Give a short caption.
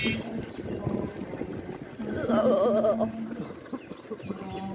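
Motorcycle running along a road, a steady engine hum with rushing wind and road noise.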